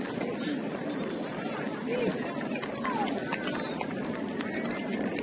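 Indistinct, distant voices of players and sideline spectators at a soccer game, over a steady hiss of open-air noise.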